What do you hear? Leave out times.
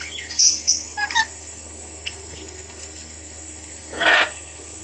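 Indian ringneck parakeets giving short, high-pitched chirps in scattered bursts.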